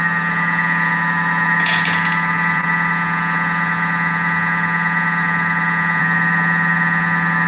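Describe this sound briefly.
Thermomix motor running steadily at whipping speed with the whisk fitted, beating gelatin and honey into fluffy marshmallow: an even motor whine.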